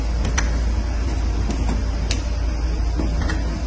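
Three faint, light clicks as the 3D printer's build plate is gripped and handled, over a low steady hum.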